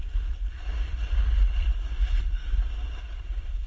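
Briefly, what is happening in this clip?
Wind buffeting an action camera's microphone during a fast ski descent: a steady low rumble.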